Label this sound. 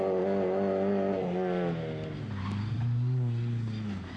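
car engine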